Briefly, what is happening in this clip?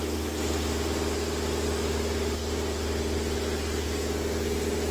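Van's RV-4 light aircraft's piston engine and propeller running steadily in flight, heard from inside the cockpit as a constant low hum with rushing air noise over it.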